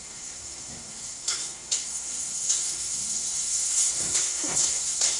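Food sizzling in hot oil in a pan, starting with a sudden burst about one and a half seconds in, then a spatula scraping and tapping against the pan several times near the end.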